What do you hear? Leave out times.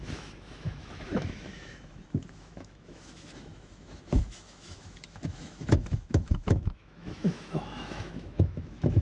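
Irregular clicks, knocks and scraping as a Polaris Ranger's air filter is worked by hand into its housing.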